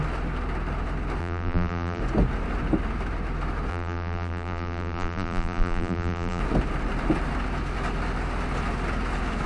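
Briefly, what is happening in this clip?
Car driving through heavy rain: a steady wash of rain and wet-road tyre noise over a low hum, with scattered light taps.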